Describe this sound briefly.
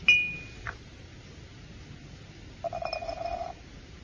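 Kitchen utensils and cookware clinking.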